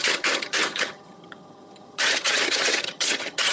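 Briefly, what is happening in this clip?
A brush scrubbing oil onto a sheet of baking parchment.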